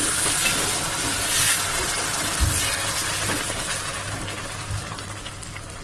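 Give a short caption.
Hot water poured slowly into a pot of rice and vermicelli frying in oil.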